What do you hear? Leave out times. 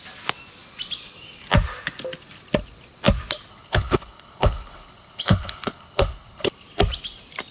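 Wood being struck by hand.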